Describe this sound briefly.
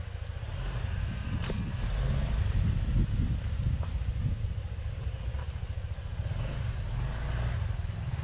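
Motor scooter on the move, its engine and road noise under a heavy, uneven wind rumble on the camera's microphone.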